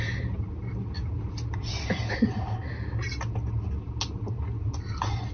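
A child quietly slurping fried noodles and chewing, with a few soft clicks of a metal fork against a plate, over a steady low hum.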